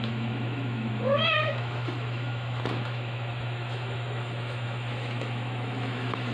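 A kitten meows once, a short cry that rises and falls about one and a half seconds in, over a steady low hum. Two light taps come later.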